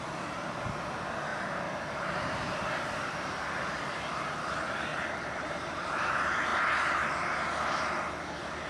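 Jet engines of an AirAsia Airbus A320 running as the airliner moves past close by. The steady jet noise swells to its loudest about six and a half seconds in, then begins to ease off.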